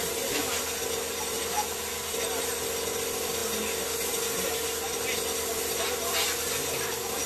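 Compressed-air paint spray gun hissing steadily as it sprays, with a steady hum underneath.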